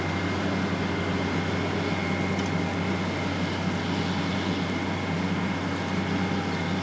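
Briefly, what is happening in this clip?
Dewulf RA3060 self-propelled potato harvester at work, its six-cylinder Deutz diesel engine running steadily under load, with a thin steady high whine over the engine.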